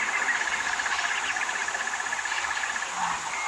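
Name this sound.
insect chorus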